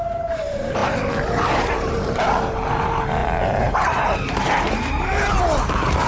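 Wolves snarling and growling in a pack fight, in sudden bursts that grow denser about four seconds in.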